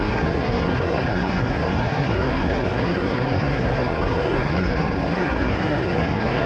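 Steady whir of a stationary E7 series Shinkansen car's on-board equipment and cooling fans while it stands at the platform, with a faint steady whine.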